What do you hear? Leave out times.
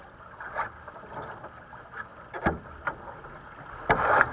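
Water rushing and splashing along the hull of a small sailing dinghy under way, in uneven surges, with a few sharp knocks from the boat's fittings.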